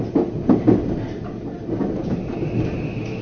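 Cabin running noise of a JR West 323 series electric train: a steady rumble with a few wheel clacks over rail joints about half a second in. About two seconds in, a high steady whine from its Mitsubishi full-SiC VVVF inverter sets in as the train begins braking for the next station.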